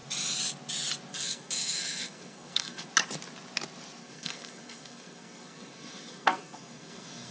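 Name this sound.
spray can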